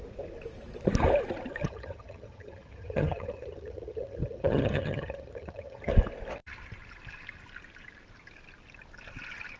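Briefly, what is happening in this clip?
Muffled water sloshing and gurgling around a camera held underwater.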